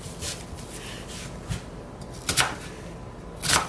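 Kitchen knife cutting through a white onion and knocking on a plastic cutting board: two sharp knocks about a second apart in the second half, with fainter cutting sounds before them.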